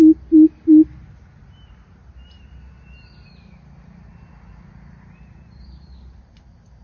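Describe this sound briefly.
Greater coucal calling.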